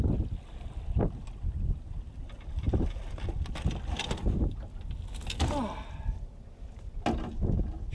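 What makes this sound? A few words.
wind noise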